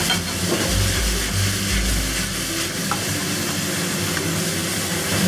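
Cauliflower stems and florets with sliced preserved pork sizzling in a hot oiled wok as they are stir-fried and tossed. Low bumps from the wok being moved come during the first two seconds.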